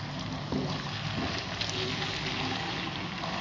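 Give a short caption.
Ginger-garlic paste frying in ghee in an aluminium pan, a steady light sizzle, with a few scrapes of a slotted spatula stirring it against the pan.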